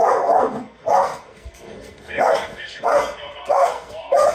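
A dog barking repeatedly, about seven sharp barks at uneven intervals, as it races over an agility course, heard through a television's speaker.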